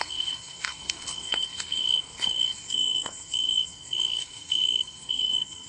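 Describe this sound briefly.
An insect calling at night.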